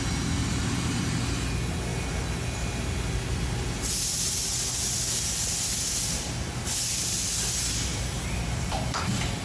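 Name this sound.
machining center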